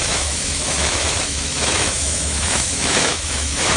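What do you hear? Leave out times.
Gravity-feed spray gun hissing steadily as it sprays anti-scratch clear coat.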